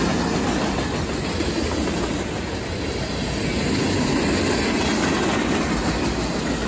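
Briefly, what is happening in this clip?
Freight cars of a long manifest train, covered hoppers and boxcars, rolling past close by: a steady rumble of steel wheels on rail with clickety-clack over the joints.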